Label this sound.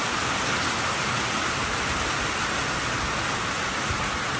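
noise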